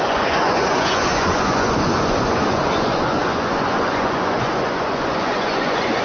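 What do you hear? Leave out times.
Ocean surf breaking on a sandy beach.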